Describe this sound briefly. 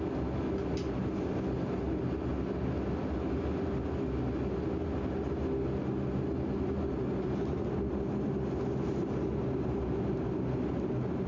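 De Havilland Canada Dash 8 Q400 turboprop engines and propellers droning, heard from inside the cabin.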